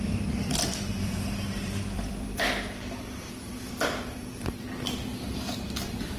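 Chef's knife cutting green beans and carrots on a plastic cutting board: a handful of separate sharp knocks, the loudest a little under two and a half seconds in, over a steady low hum.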